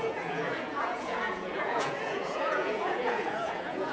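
Indistinct chatter of many people talking at once in a large hall, a congregation gathering before a service, with a single brief click about two seconds in.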